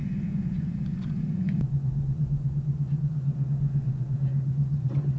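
A car's V6 engine and exhaust heard from inside the cabin, running at low revs as a steady low drone with a fast wobble in loudness. About two seconds in its pitch drops a little, and near the end it grows louder as the revs rise.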